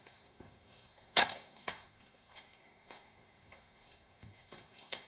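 Tarot cards being handled and laid down on a table: scattered sharp clicks and snaps, the loudest about one and a half seconds in.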